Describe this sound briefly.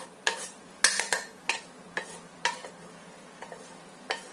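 Cooking utensil clinking and scraping against a pan while a stir-fry is stirred and dished up.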